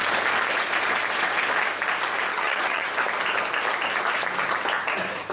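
Audience applauding, starting all at once and dying away near the end.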